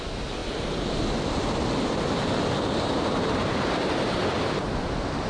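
Ocean surf breaking and washing up a sandy beach, swelling to a peak about two and a half seconds in and then easing off.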